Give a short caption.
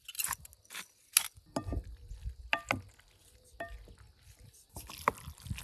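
A wooden spoon tossing a freshly dressed chopped vegetable salad in a large glass bowl: a run of sharp clicks against the glass.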